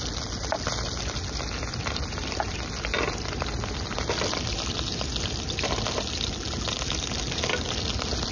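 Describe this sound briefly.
Slices of beef sizzling on a hot grill pan, a steady hiss with occasional sharp pops of spattering fat.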